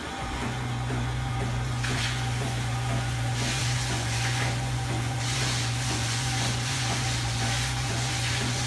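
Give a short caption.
Milking parlour machinery running: the milking system's steady hum with a fast, even pulsing from the pulsators on the milking units.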